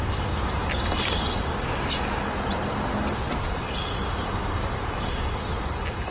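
Small birds singing and chirping over a steady low background rumble, with a couple of sharp ticks.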